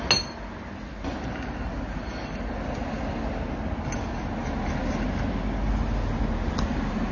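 One sharp metal clink, then a few faint clicks, as the steel chisel and coiled spring retainer are fitted onto a pneumatic jackhammer's nose, over a steady low rumble.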